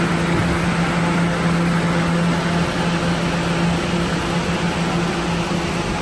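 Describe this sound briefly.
New York City subway R211A train standing at a station platform, its onboard equipment giving a steady low hum over a constant rushing noise.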